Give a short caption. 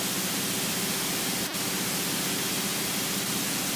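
Cessna 172 cabin noise.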